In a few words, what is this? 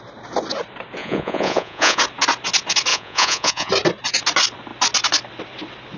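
spatula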